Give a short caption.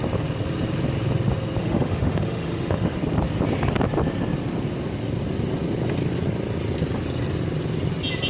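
Motorcycle engine running steadily while riding slowly, mixed with road noise and the engines of other motorcycles passing in traffic.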